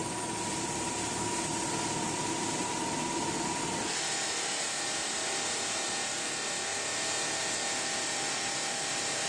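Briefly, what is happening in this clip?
Multi-station rotary cookware polishing machine running: electric motors and polishing wheels making a loud, continuous mechanical noise with steady whines.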